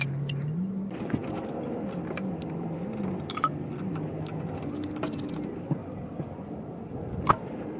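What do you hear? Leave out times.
Hand tools working the 14 mm driveshaft bolts and nuts at a rear differential: metal clinking and jingling with several sharp metallic clicks.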